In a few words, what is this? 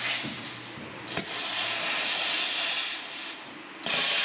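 plasma cutter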